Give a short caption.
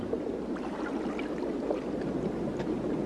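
Underwater ambience: a steady low watery wash.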